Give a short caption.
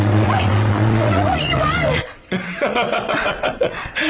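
Steady road traffic noise with a low hum.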